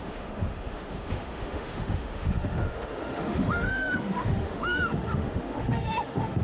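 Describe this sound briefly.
River water rushing and splashing around a kayak, with wind buffeting the microphone.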